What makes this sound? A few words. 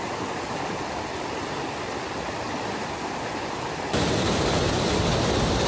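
noise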